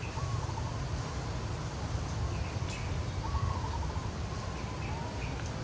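Steady low rumble under a bird's warbling trill, repeated several times, and a few short high chirps.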